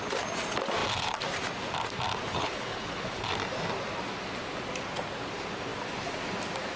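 A quick run of sharp clicks and knocks over the first few seconds, then steady, even street noise.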